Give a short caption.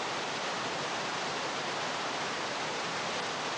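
Heavy rushing water from a dam's flood release.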